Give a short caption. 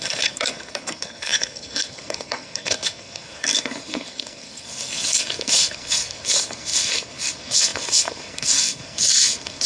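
Stiff hand brush scrubbing out the joints between wet stone paving slabs before re-pointing, in short scratchy strokes.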